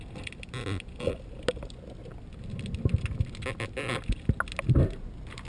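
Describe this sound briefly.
Muffled underwater sound picked up through a camera's waterproof housing: water movement with scattered clicks and knocks.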